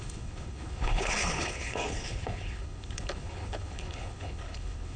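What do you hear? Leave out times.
Spinning reel being cranked to retrieve a topwater popper, giving scattered small clicks, over a low wind rumble on the microphone.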